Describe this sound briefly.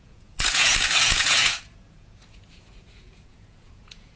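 Small clicks as the motor drive's mode dial is turned.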